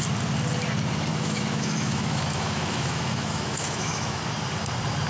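A steady low engine-like hum, with faint scattered ticks and scuffs over it.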